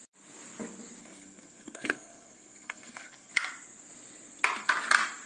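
Scattered clinks and knocks of a steel mixer-grinder jar and kitchen utensils being handled, several separate strikes a second or so apart, over a steady thin high-pitched whine. The grinder's motor is not running.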